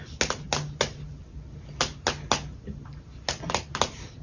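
Fists slapping down onto open palms in three quick rounds of three slaps each: hands pumping for rock, paper, scissors.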